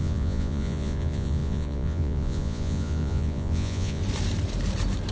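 Steady low rumble of supermarket background noise, with a few light crackles about three and a half seconds in and just before the end.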